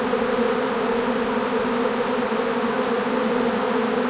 Essaim d'abeille noire sur une branche, gros plan.
Quelques oiseaux.
Ouessant, Bretagne, France, été 2021.
Recorded with Schoeps MS, reduced to LR stereo
recorded on Sounddevice 633
Black-bees swarm on a branch, close-up